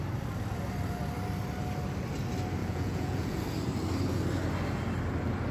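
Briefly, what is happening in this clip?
Steady motor-vehicle rumble of street traffic, a low engine hum under a general noise, growing slightly louder.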